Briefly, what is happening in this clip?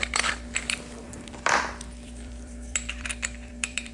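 Small handling noises from die-cast toy car parts: irregular light clicks and rustles.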